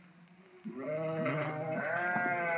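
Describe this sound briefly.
Several sheep bleating, their calls overlapping.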